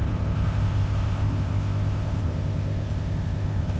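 Motorboat engine running at a steady speed, an even, unbroken low drone.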